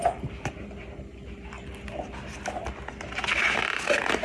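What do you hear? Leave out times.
A few light clicks of a book being handled.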